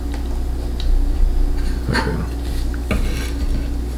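Kitchen knife cutting through a chocolate-topped, jam-filled sponge biscuit, with scraping and a few light clicks of the blade against the table surface.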